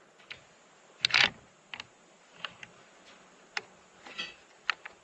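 Mossberg Patriot bolt-action rifle being handled to clear a misfeed of Remington Core-Lokt ammo: a string of separate sharp metallic clicks and clacks, with one louder clack and a brief rattle about one and a half seconds in.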